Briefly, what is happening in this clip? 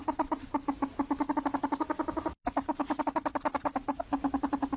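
Ferret dooking.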